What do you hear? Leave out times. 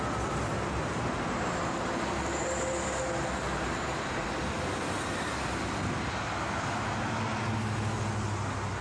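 Electric tram running past on its rails: a steady motor hum and wheel rumble.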